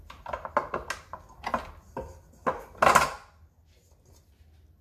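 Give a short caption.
Metal clinks and knocks as the dough hook is pulled off a KitchenAid Professional 5 Plus stand mixer, with the mixer switched off, and its stainless steel bowl is unlatched and lifted away.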